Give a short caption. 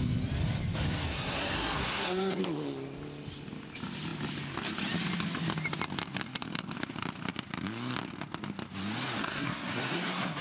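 Mitsubishi Lancer Evolution rally cars' turbocharged four-cylinder engines revving hard and falling back at each gear change as the cars pass one after another.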